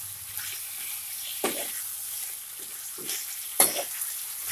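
Chopped onion, tomato, brinjal and radish sizzling in hot oil in a kadhai while a ladle stirs them, with a steady hiss and the ladle knocking sharply against the pan twice, about one and a half seconds in and again near four seconds.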